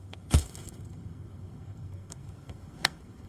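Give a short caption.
Footsteps on dry leaf litter and twigs.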